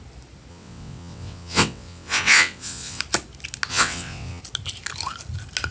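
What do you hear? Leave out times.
Plastic slime jar opened with a couple of sharp clicks.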